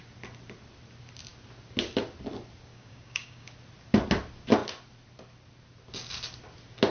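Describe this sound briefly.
Art glass being cut and handled on a work table.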